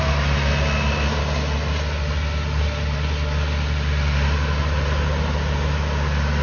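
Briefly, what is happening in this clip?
Diesel engine of a Komatsu D20 small crawler bulldozer running steadily as the machine pushes dirt, with a deep, even hum.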